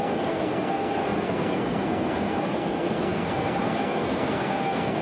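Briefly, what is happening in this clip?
Autorack freight cars rolling past: a loud, steady rumble and clatter of steel wheels on rail, with a faint high ringing tone that comes and goes.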